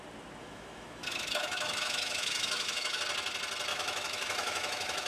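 Scroll saw running and cutting a small block of wood. About a second in, the sound turns much louder and hissier, with a strong high edge, and it drops back just before the end.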